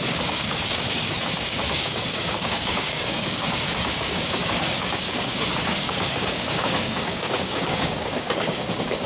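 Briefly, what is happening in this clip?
Container flatcars of a JR Freight train rolling past, their steel wheels clattering over the rails, with a thin high whine that comes and goes.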